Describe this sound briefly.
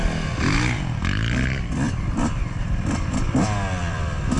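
2020 Yamaha YZ125's 125cc single-cylinder two-stroke engine revving up and down repeatedly as the bike is ridden.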